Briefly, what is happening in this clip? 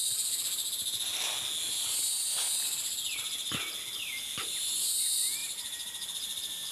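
Insects calling.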